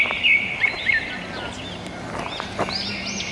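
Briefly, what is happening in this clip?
Birds chirping outdoors: many short calls that rise and fall, overlapping.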